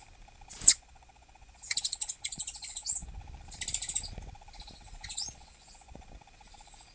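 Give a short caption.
Southern flying squirrel giving sharp, high-pitched chirps of annoyance.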